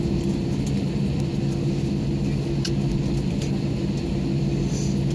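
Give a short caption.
Airbus A321-231's IAE V2500 jet engines at low taxi power, heard inside the cabin over the wing as a steady drone with a low, even hum.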